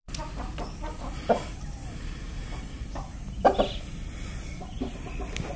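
Aseel rooster giving a few short, separate clucks, the loudest a little before four seconds in.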